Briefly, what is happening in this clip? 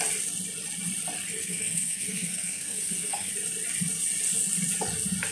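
Shrimp and onions sizzling in sauce in a nonstick frying pan, a steady hiss. A wooden spoon knocks and scrapes against the pan now and then as it is stirred.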